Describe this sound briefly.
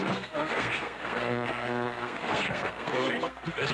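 Indistinct voices over a dense, noisy background, rising and falling in level without clear words.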